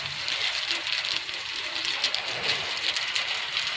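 Steady high hiss of outdoor background noise, dotted with fine crackling clicks.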